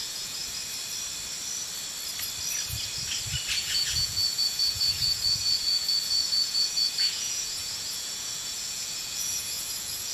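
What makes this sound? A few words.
insect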